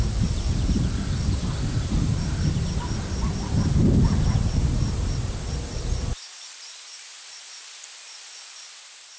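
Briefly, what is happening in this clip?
Outdoor nature ambience.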